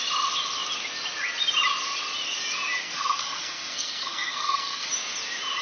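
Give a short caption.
Forest birdsong: many birds chirping.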